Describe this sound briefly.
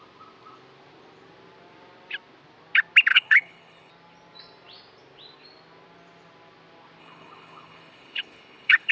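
Stripe-throated bulbul singing.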